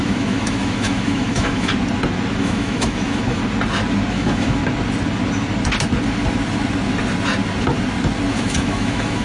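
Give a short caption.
Chinese cleaver chopping roast duck on a thick wooden chopping block: sharp, irregular knocks.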